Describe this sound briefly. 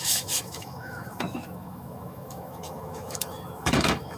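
Scattered light clicks and taps over a low steady hum.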